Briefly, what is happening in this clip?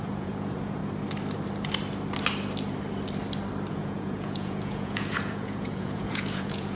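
Scattered small clicks and taps from a rubber-armoured rugged phone being handled, its rubber port cover opened and earphones plugged in.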